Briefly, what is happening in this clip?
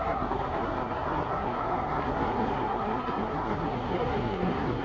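Yamaha Sniper 150 motorcycle riding at a steady speed, its single-cylinder engine running under wind rush on the rider's microphone.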